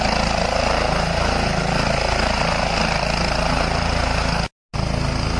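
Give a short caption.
Helicopter running close by, its rotor and engine noise steady.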